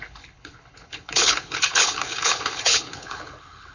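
Steam iron pressing fabric on an ironing board: a run of four or five short hisses in quick succession, then a single click near the end.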